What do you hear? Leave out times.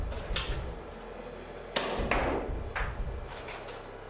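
Nerf foam-dart blaster being fired repeatedly.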